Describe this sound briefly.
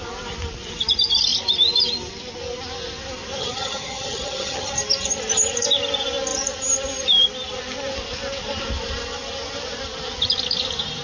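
Honeybees buzzing at a hive entrance: a steady hum of many bees flying in and out of the hive.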